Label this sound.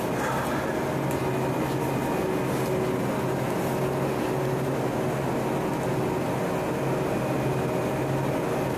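glass bottles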